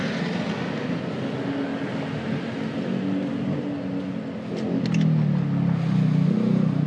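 Yamaha NMAX scooter's single-cylinder engine running, with wind and road noise. The engine note becomes louder and steadier about five seconds in, as the scooter pulls up.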